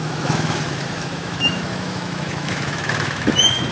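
A steady low engine hum, as of a motor idling, with light clatter and two short high chirps, about a third of the way in and near the end.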